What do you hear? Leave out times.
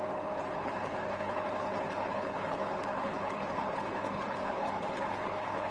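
Edgwick Mk1 lathe starting up.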